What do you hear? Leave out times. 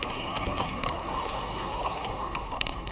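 Underwater sound through a dive camera's housing: a steady, muffled water rush with many scattered faint clicks.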